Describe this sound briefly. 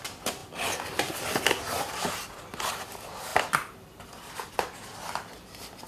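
A cardboard shipping box being handled and opened by hand.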